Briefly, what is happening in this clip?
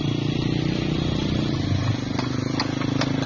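Goats bleating amid livestock-market crowd noise.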